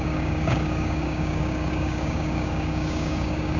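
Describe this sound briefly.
Mack Granite garbage truck's diesel engine running steadily at idle with a constant low hum.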